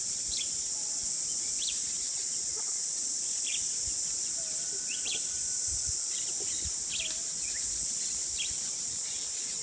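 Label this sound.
insects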